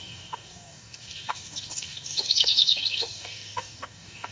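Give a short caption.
A flock of chickens clucking and pecking.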